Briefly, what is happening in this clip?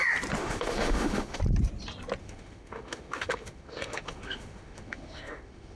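House crows cawing now and then, with many small clicks and taps as beaks pick at food in a plastic bowl.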